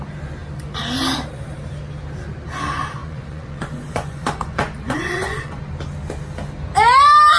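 A few short breathy sounds and small sharp clicks over a low hum. About six and a half seconds in, a woman lets out a loud, long wailing cry that rises in pitch, a pained reaction to her mouth burning from very spicy noodles.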